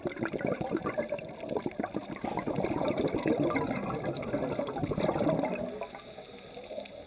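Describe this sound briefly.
Scuba diver's exhaled air bubbling from the regulator underwater, in three long bubbling exhalations with quieter pauses for inhaling between them.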